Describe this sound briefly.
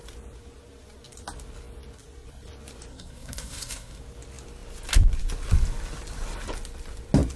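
A 9-speed bicycle chain being handled while its master link is fitted: faint metallic fiddling.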